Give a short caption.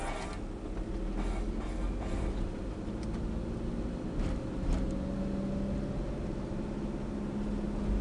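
Car engine and road rumble heard from inside the cabin while driving.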